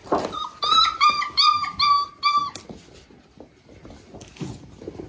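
Month-old Weimaraner puppy whining: a quick string of about six short, high-pitched cries over some two seconds, starting about half a second in.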